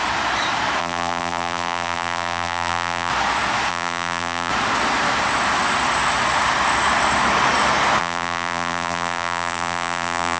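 Newag SA138 diesel railbus running slowly through the station, a steady engine and running noise, with a thin high squeal wavering above it.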